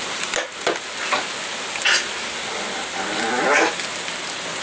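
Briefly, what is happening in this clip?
Ice pellets ticking and popping against the window and sill, a steady patter of small sharp clicks.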